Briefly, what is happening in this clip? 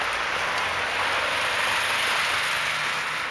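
Steady hiss of road traffic from the lamp-lit street alongside.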